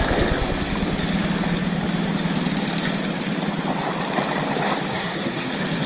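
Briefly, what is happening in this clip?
Steady rushing noise of wind and sea water.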